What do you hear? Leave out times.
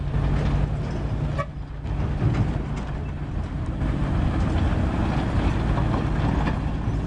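Komatsu GD555 motor grader's diesel engine running steadily under load while its blade pushes crushed rock, with frequent clattering of stones.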